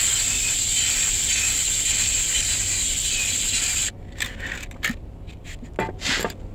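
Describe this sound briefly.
WD-40 aerosol can spraying through its straw in four hissing bursts: two short ones.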